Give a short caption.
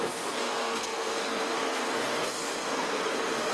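Steady, loud machinery noise of a copper-clad aluminium busbar production line running, its motors and roller conveyor giving an even din with a faint steady hum.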